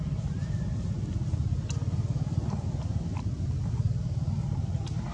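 A steady low motor rumble, with a few faint short clicks.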